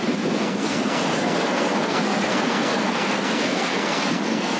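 Sea surf washing against the rocks of a coastal sea cave: a steady rushing hiss that swells a little in the middle.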